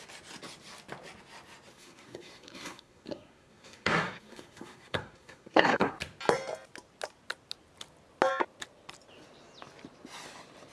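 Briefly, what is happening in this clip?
Weimaraner eating raw meat from a stainless steel bowl: irregular sharp crunches, clicks and knocks of chewing and of the metal bowl.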